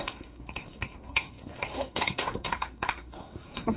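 Irregular clinks and knocks of eating utensils and pork bones against dishes as the eaten bones are picked over.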